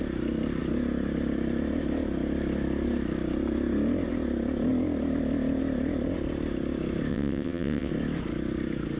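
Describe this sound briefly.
KTM 350 EXC-F's single-cylinder four-stroke engine running as the bike is ridden, its pitch rising and falling with the throttle.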